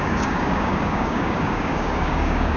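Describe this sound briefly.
Steady road-traffic noise from cars driving along a multi-lane avenue: an even wash of tyre and engine sound.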